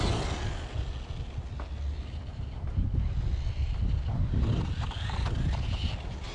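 Losi Mini LMT 1/18-scale RC monster truck driving on asphalt: its 25-turn 380 electric motor and tyres rush loudly close past at first, fading as it drives off, then the motor's pitch rises and falls with the throttle about four and a half seconds in. Wind buffets the microphone throughout.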